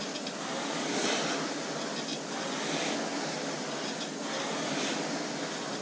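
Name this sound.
rowing machine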